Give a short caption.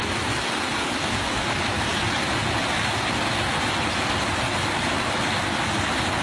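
Wastewater gushing from a concrete outfall into a river: a steady rushing of churning water.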